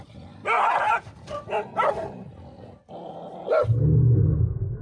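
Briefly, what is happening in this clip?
Dogs barking and snarling in short bursts as they squabble over a shared food plate.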